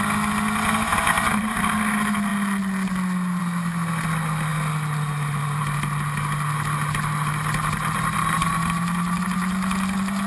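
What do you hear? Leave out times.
Honda CBR1000RR's inline-four engine running hard on track, its pitch rising and falling slowly as the throttle changes.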